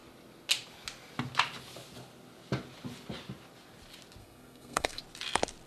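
Scattered light knocks and clinks of dishes and utensils being handled on a kitchen counter, with a few quick footsteps near the end.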